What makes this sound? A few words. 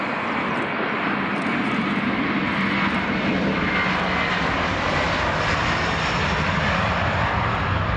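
jet engine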